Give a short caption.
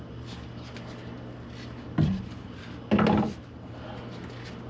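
Thuds and knocks of a person climbing around inside a stripped car's cabin.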